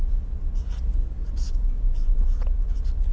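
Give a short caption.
Felt-tip marker writing on paper: short, faint strokes coming and going, over a steady low hum.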